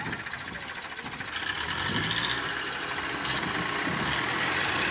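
Tractor diesel engines running, the nearest a Powertrac Euro 60. They grow louder from about two seconds in as they take up load for a tow pull out of the mud.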